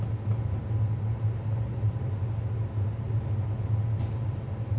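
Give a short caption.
Steady low mechanical hum of commercial kitchen equipment.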